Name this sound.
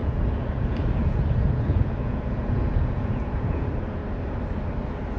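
engine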